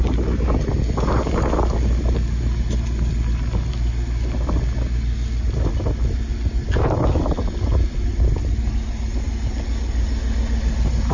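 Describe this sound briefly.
Ford 460 big-block V8 idling steadily with a deep, even rumble, with brief gusts of wind on the microphone now and then.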